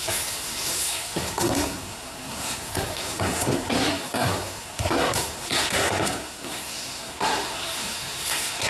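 Irregular knocks and clicks, about a dozen of them, as metal parts are handled and fitted on a dirt bike's engine during reassembly.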